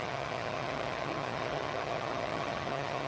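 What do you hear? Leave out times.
Steady rumble and road noise of a moving vehicle.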